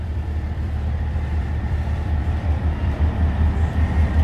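Scania race truck's diesel engine running at low revs as the truck rolls slowly forward, a deep rumble that throbs and grows a little louder as it comes closer.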